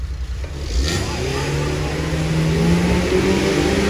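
Off-road vehicle's engine revving hard: a low idle-like rumble, then about a second in the revs jump sharply, climb and hold high under load.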